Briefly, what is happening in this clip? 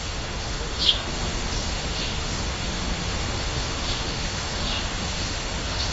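Outdoor ambience: scattered short, high bird chirps, about a dozen, over a low steady rumble.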